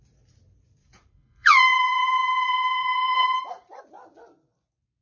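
Handheld canned air horn sounding one steady blast of about two seconds. It starts about one and a half seconds in with a quick slide down in pitch before settling on a single high tone.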